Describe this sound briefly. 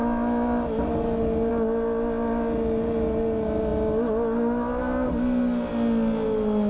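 Kawasaki ZX25R's 250 cc inline-four running through a loud aftermarket exhaust with an enlarged 60 mm stainless elbow. Its pitch rises and falls with throttle at low road speed, with several quick dips.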